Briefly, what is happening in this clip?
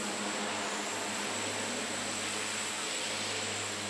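Radio-controlled model helicopter in flight.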